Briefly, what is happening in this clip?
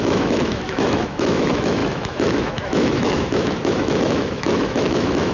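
Aerial fireworks firing a rapid, nearly unbroken barrage of shell bursts and reports, with only brief dips between volleys. This is an Italian 'batteria alla bolognese' display.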